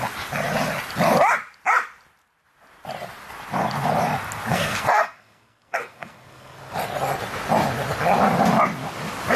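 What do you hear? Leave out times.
Adult dogs barking through a wire fence at puppies.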